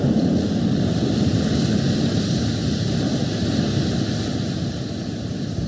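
A steady rushing noise, without pitch or beat, slowly fading.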